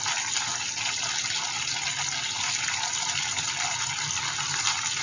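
A thick ginger-and-sugar mixture boiling in a pan, giving a steady bubbling hiss as it thickens toward the candy stage.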